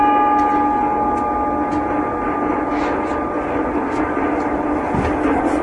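The last chord on a mallet keyboard instrument rings out and fades into room tone, with a few faint clicks.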